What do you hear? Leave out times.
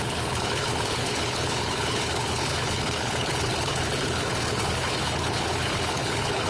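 An old steel-wheeled tractor engine runs steadily under load, driving a belt-powered saw that is cutting boards. The saw and belt hum continuously over the engine's low rumble, with no pause.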